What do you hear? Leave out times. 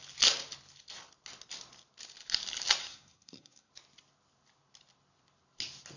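Foil wrapper of a Topps Chrome basketball card pack being torn open and crinkled by hand, in several separate bursts of tearing and rustling.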